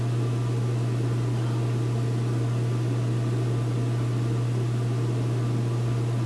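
Steady low hum with an even background hiss and no other sound: constant room or equipment noise picked up by the recording.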